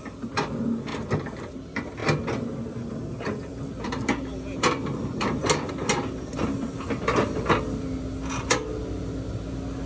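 Hydraulic excavator working, its diesel engine a steady low hum under a string of sharp metallic clanks and knocks as the bucket works against the front of a stuck dump truck.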